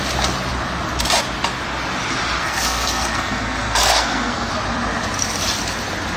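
A shovel digging and tossing soil into a wheelbarrow, three short scraping strokes a few seconds apart, over a steady low rumble of road traffic.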